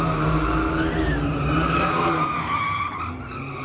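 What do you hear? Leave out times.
Hyundai Genesis Coupe 2.0T drifting.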